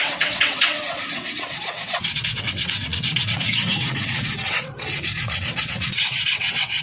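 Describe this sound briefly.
Sandpaper rubbed by hand over a steel axe blade in quick back-and-forth strokes, a rasping scrub broken by a few short pauses.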